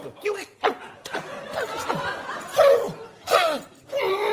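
A man's voice making short falling yelps, then a longer wavering note near the end: a comic breaking voice, called a 'Stimmbruch' just afterwards. Audience laughter and chuckling around it.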